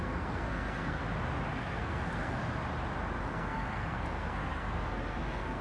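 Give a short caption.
Steady outdoor background noise with a low rumble, typical of urban surroundings.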